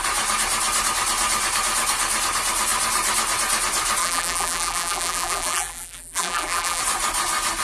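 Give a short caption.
Car engine running with a fast, even pulse.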